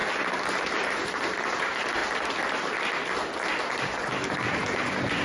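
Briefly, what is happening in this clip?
Audience applauding: many hands clapping at once in a hall.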